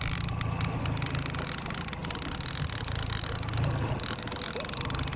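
Fishing reel being cranked to bring in a hooked fish: a fast, continuous clicking from its gears, over a steady low rumble.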